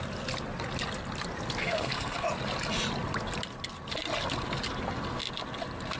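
Shallow water splashing and sloshing around people wading and holding a goliath grouper, with scattered small splashes and knocks. There is a louder burst of sound about one and a half seconds in.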